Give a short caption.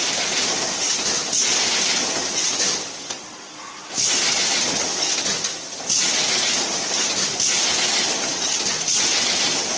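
Corrugated carton double-head stitching machine running.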